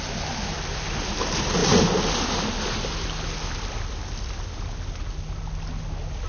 Waves med sloshy bell harbour sound low tide Saint John 190924
Light waves, bell and kind of humming from a bouy maybe a mile out, harbour. Stereo spaced EM172s.
bell, waves, harbour